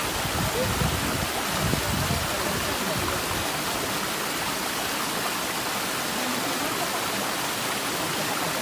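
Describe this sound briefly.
Small waterfall pouring into a rocky pool: a steady rush of falling water.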